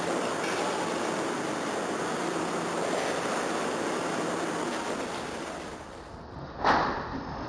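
Steady mechanical noise of a vegetable packing line, with conveyor belts and packing machines running. About seven seconds in comes a single loud knock, and after it the noise is quieter.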